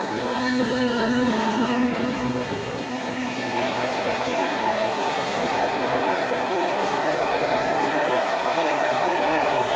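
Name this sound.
passenger train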